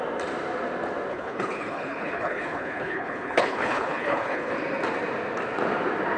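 Badminton rackets hitting shuttlecocks: scattered sharp hits, the loudest about three seconds in, over the steady background noise of a busy sports hall.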